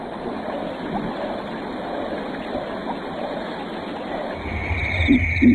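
Steady flowing water. About four and a half seconds in it gives way to a steady high insect drone over a low hum, with three short, low animal calls near the end.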